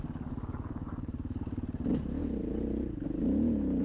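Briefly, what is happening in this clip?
KTM EXC enduro motorcycle engine running under load while riding, heard from the bike.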